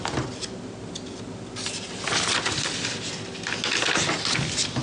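Paper rustling with small clicks as a page of a thin paperback book is turned and the book is handled, busier from about two seconds in.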